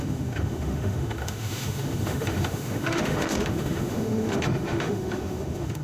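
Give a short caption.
Miniature 7½-inch-gauge locomotive running along the track, its drive giving a steady mechanical clatter with scattered clicks and knocks as the plow pushes heavy, wet snow.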